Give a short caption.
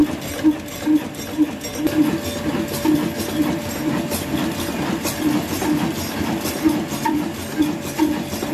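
Old Ruston Hornsby single-cylinder stationary diesel engine running steadily.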